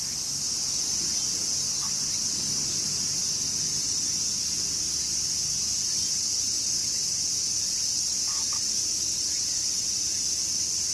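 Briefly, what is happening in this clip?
Steady, high-pitched insect chorus, a continuous shrill buzz without a break, with a few faint short chirps here and there.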